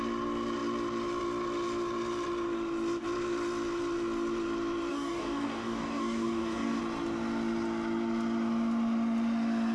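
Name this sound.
steam locomotive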